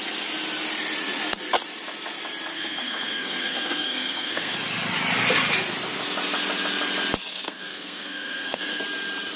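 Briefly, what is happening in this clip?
Truck-building workshop tool noise: a steady hiss of power tools and metalwork, with a few sharp knocks.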